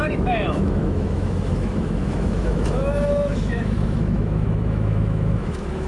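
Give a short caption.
Sportfishing boat's inboard engines running with water rushing in the wake and wind on the microphone.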